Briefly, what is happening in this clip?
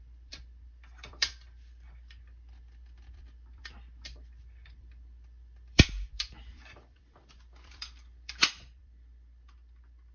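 Sharp metal clicks and clacks, scattered and irregular, from an ATI Cavalry over-under 12-gauge shotgun being assembled by hand and its break action worked.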